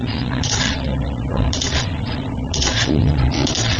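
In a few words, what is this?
computer clicks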